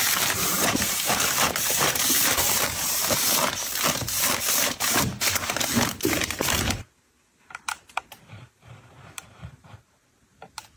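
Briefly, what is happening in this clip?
Plastic-wrapped packs of tissues and face towels crinkling and rustling as they are handled and pushed onto shelves, full of small crackling clicks.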